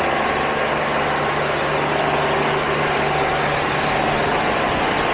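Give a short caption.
Touchless automatic car wash machine running, with a steady hum from its pump and the even hiss of high-pressure water spray.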